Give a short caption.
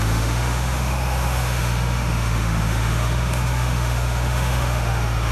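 Ford 6610 tractor's four-cylinder diesel engine running steadily while pulling a three-bottom plow through the ground.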